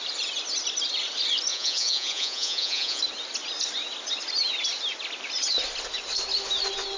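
Birds chirping and singing, many short quick calls over a steady background hiss; a low rumble comes in near the end.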